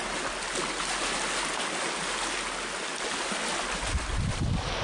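Sea washing against a rocky shoreline, a steady wash of small waves on the rocks; about four seconds in, wind starts buffeting the microphone in loud, irregular low gusts.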